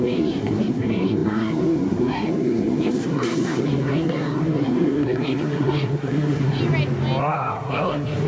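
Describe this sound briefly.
Race car engines running steadily in the background, with their pitch shifting now and then, while a young woman talks over them.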